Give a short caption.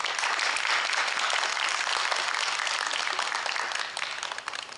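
Audience applauding.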